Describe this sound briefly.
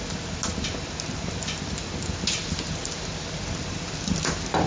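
Wood fire embers crackling.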